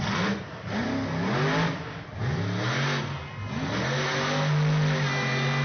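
Bigfoot monster truck's big V8 engine revving in repeated rising bursts, about one a second, then held at steady high revs from about four seconds in as the truck spins a doughnut.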